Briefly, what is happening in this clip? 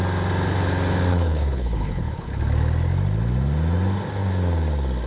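1999 Jeep Cherokee XJ's 2.5-litre turbo-diesel engine idling steadily.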